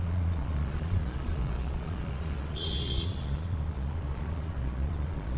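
Low, steady rumble of distant engines, with a brief high-pitched tone about halfway through.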